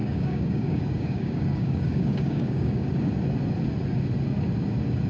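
Airbus A330-300 cabin noise on approach to landing, heard from a window seat over the wing: a steady, deep rumble of engines and airflow.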